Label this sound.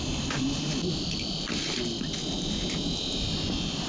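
hiss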